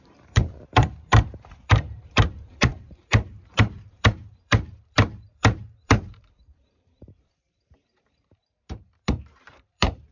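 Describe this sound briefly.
Hammer driving nails into a wooden plank.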